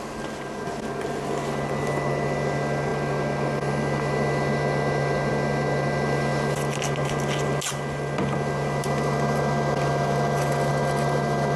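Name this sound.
fan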